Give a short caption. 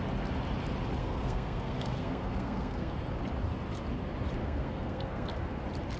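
Steady low rumble of distant motor traffic.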